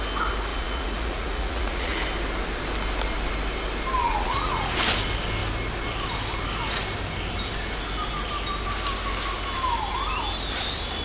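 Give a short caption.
Tropical rainforest ambience: a steady high insect drone.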